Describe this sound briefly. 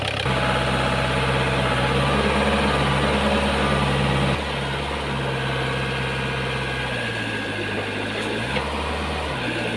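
Diesel engine of a Komatsu PC50 mini excavator running steadily.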